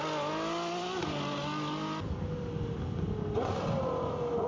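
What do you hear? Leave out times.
Ferrari 812 Superfast's V12 engine accelerating hard.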